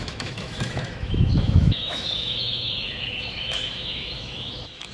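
Flip-flop footsteps on a marina dock for the first couple of seconds, with a brief low rumble partway through. After that, birds chirping in a high, wavering chorus.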